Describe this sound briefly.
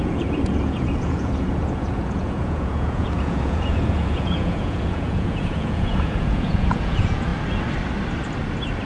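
Low, steady rumble of a freight train moving off down the track, with small birds chirping here and there.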